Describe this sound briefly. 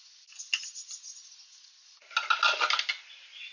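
A silicone spatula scraping chopped beetroot out of a plastic food processor bowl, with light clinks and knocks of the bowl and spatula against a glass dish.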